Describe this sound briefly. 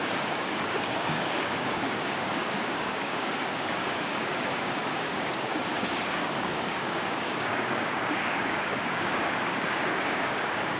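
Swollen, fast-flowing stream rushing steadily, a continuous even rush of water.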